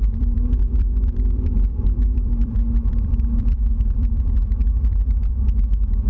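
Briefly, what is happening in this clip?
Chevrolet El Camino driving, heard from inside the cab: engine and road noise with a heavy, constant low rumble.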